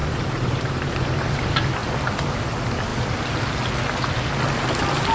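Battered chicken pieces deep-frying in a large vat of hot oil: a steady sizzle.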